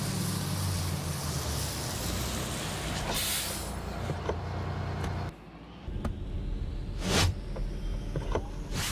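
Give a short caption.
Volvo coach bus engine running as the bus approaches and pulls up.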